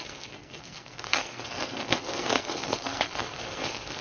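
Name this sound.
plastic bag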